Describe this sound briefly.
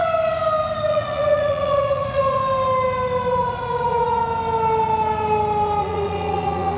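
Outdoor tornado warning siren sounding a loud, steady tone.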